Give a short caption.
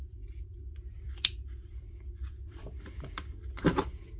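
Small scrapes and clicks of a hand tool stripping the insulation off a thin electrical wire.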